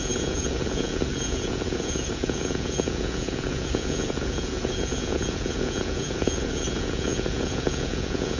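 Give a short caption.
High-speed dental handpiece with a diamond bur cutting a plastic typodont tooth during a crown preparation. It gives a steady high whine over a hiss.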